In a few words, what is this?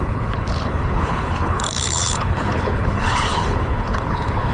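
fishing reel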